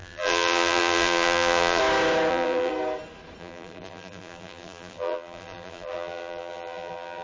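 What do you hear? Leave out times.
Nathan K5LA multi-chime air horn on an Alco FPA-4 diesel locomotive sounding the grade-crossing pattern: a long blast, a longer one, a short toot and a final long blast. Between the blasts a steady lower rumble of the approaching train runs underneath.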